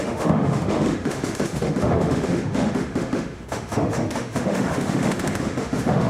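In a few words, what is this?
paintball marker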